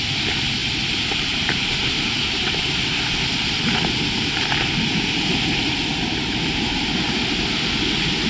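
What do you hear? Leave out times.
Steady rush of river water flowing over a shallow gravel riffle, the river running higher than normal.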